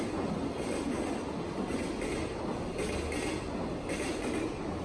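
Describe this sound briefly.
Container flatcars of a long freight train rolling past at speed, their wheels clattering rhythmically over the rail joints with a heavy rumble.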